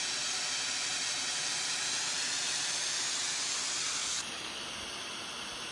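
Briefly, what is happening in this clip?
Snowmaking guns on tall poles spraying, a steady loud hiss of air and water jetting out.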